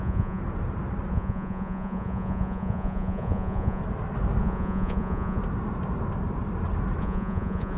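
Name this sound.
road traffic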